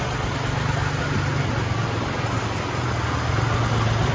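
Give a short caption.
The 24 hp single-cylinder diesel engine of a three-wheeled công nông farm truck loaded with sand, running with a low, fast knocking chug as it drives.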